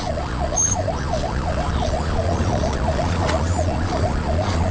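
Ambulance siren in a fast yelp, rising and falling about three or four times a second, over the steady low drone of the vehicle, heard from inside the ambulance.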